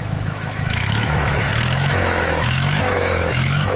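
Riding lawnmower's engine running under way. It gets louder about a second in, with a few short rising sweeps in pitch roughly a second apart.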